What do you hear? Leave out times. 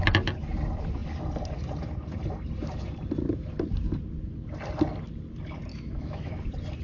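Steady low rumble with scattered clicks and knocks: fishing gear handled aboard a small fishing boat on the water.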